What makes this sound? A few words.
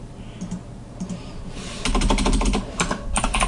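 keyboard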